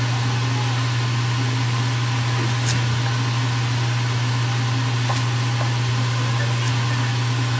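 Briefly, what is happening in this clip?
Chef's knife cutting carrots on a thick wooden cutting board.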